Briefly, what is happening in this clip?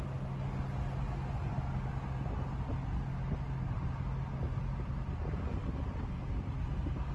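Steady road, tyre and engine noise inside a car cruising at highway speed, with a low drone for most of it.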